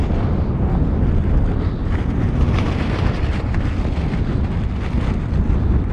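Wind blowing hard across the microphone, a steady low rumble.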